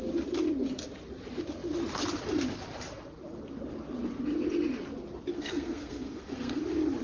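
Racing pigeons cooing continuously, several birds overlapping in low, wavering coos.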